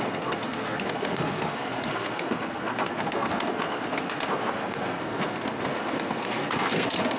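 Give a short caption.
Open safari vehicle driving along a rough dirt bush track: a steady, noisy engine and road rumble.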